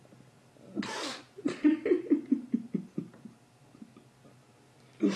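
A man laughing: a sharp breath in, then a run of about eight short laugh pulses falling in pitch, with another audible breath near the end.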